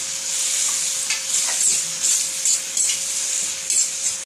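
Chopped capsicum, green chilli and herbs sizzling in hot oil in a pan, with a spoon stirring and scraping against the pan in repeated strokes. The sound cuts off abruptly near the end.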